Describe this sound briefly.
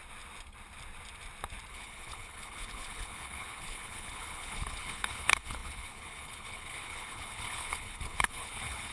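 Wind rushing over an action camera's microphone as a mountain bike rolls down a bumpy dirt and grass downhill track, with a steady rumble from the ground and a few sharp knocks from the bike.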